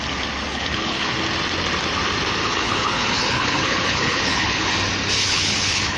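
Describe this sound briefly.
Scania lorry's diesel engine running as it hauls a loaded low-loader away.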